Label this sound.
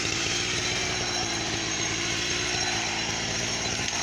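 chainsaw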